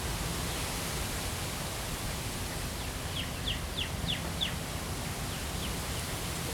Huandao N. Rd., Jinning Township - Birds singing
Traffic Sound, Birds singing, Aircraft flying through
Zoom H2n MS +XY
金門縣 (Kinmen), 福建省, Mainland - Taiwan Border, 3 November 2014